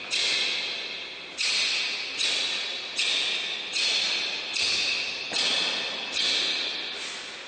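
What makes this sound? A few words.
uniform snap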